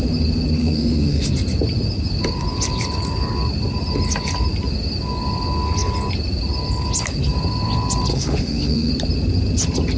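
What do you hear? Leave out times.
Night insects, crickets among them, chirring steadily in several high tones, with a broken-up tone stopping and starting throughout. Under it runs a low rumble.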